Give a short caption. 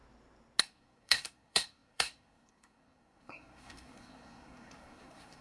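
Hammer blows on metal, knocking at a stuck part of a scrapped computer monitor: scattered sharp clinks.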